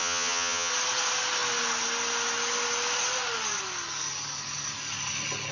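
Handheld 4-inch electric cutter machine (circular saw) cutting along a wooden plank with a steady whine, then switched off about three seconds in, its motor winding down with falling pitch.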